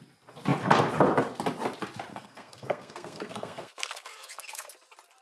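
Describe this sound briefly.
Sheep being caught and wrestled by hand in a straw-bedded pen: hooves scuffling and trampling on straw and boards, with bumps and rustling.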